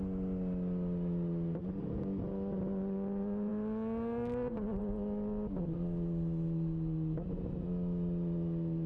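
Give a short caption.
Kawasaki Ninja H2's supercharged inline-four engine running under way, its note rising and falling with the throttle.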